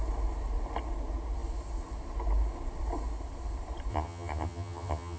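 Wind buffeting the microphone on the deck of a sailing ship under sail, over a steady rush of wind and water, with a few faint short squeaks scattered through.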